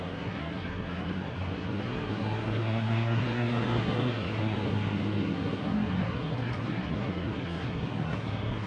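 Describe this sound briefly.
City street traffic ambience: a steady hum of passing vehicles.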